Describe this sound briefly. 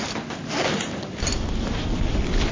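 Clothing rustling with small metal jingles and clicks as a belt buckle is fastened and a dog leash is handled.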